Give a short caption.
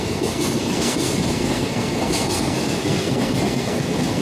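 Container wagons of a freight train rolling past at speed: a steady rumble with wheels clattering over the rail joints.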